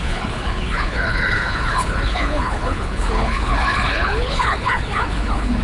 Xinbeitou, Taipei - In the Park
in the Park